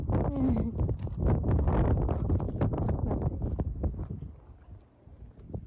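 Wind buffeting the microphone in loud, irregular gusts, which ease off about four and a half seconds in.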